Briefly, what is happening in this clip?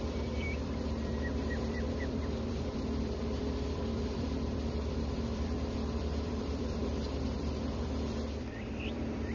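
Steady running of a small motor driving a miniature model rice mill, a continuous hum and whir with no change in speed. Brief high chirps come in now and then over it.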